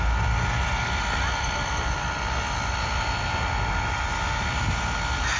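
Steam locomotive Clover Valley Lumber Co. #4 at work, a steady low rumble with a hiss of steam. A louder hiss comes in near the end.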